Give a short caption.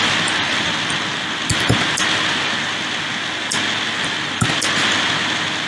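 Computer keyboard typing.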